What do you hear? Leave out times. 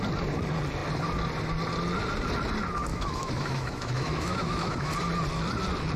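Homemade electric dirt bike, a converted Honda CR, being ridden: its electric motor and drivetrain whine rises and falls in pitch with the throttle over the noise of the tyres on a leaf-covered trail.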